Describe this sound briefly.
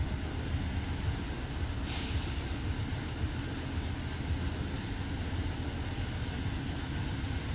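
Lead CSX GE Dash 8-40CW (CW40-8) and trailing GE diesel locomotives working under power with a loaded freight train, a steady low engine rumble growing slowly louder as they approach.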